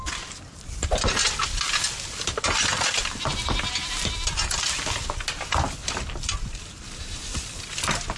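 Shovels and a pickaxe scraping and striking stony soil, with dirt and stones thrown into a metal wheelbarrow in irregular knocks and clatters. Livestock bleat in the background.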